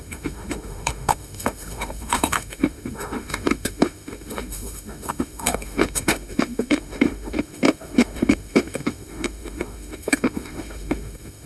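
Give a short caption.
Close-up biting and chewing of a block of white chalk: repeated sharp crunches scattered throughout.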